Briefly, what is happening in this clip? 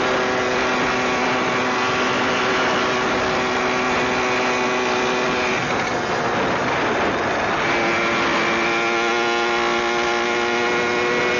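Small two-stroke motorized-bicycle engine with a Suzuki RM80 expansion-chamber exhaust and carburetor, run flat out for a top-speed run.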